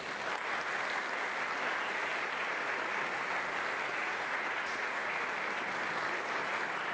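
Audience applauding, swelling quickly at the start and then holding steady.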